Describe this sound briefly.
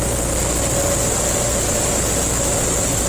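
Jabiru LSA-55 light aircraft's engine and propeller running steadily in flight, heard inside the cockpit as a loud, constant drone with a slightly wavering mid-pitched tone over a low rumble and rushing air.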